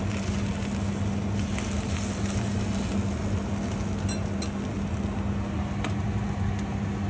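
Ham slices and scrambled egg sizzling in a nonstick frying pan, with a few light clicks and a steady low hum underneath. Near the end the sizzling cuts off, leaving a much quieter room.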